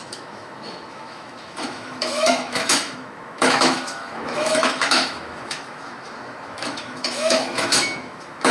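Automatic film banding machine (YL 200NF) running through repeated banding cycles. Each cycle lasts a second or so: a motor whir with a short rising tone and sharp mechanical clicks as the heat-sealed film band is fed around the stack and pulled tight. Three cycles come about one and a half, three and a half and seven seconds in, and a fourth begins near the end.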